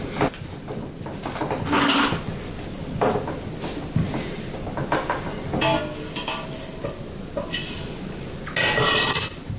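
Hands pressing and working moist pottery clay slabs together on a wooden workbench: scattered soft knocks and pats, a few with a light clink.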